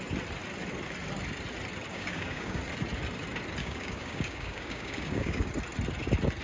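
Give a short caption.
Outdoor ambience from a moving bicycle: wind buffeting the microphone in uneven low gusts over steady rolling noise, with a few sharp clicks and the voices of people nearby.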